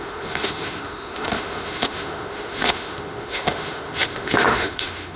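Trading cards being slid and flipped by hand from one stack to another: light, irregular flicks of card stock, one or two a second, the sharpest one near the end.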